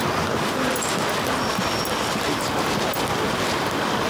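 Street background noise with faint, irregular taps, typical of footsteps on pavement.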